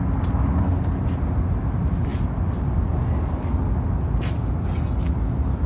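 A steady low background rumble, with a few short light clicks and rustles from asphalt shingles and a sheet-metal flashing being handled.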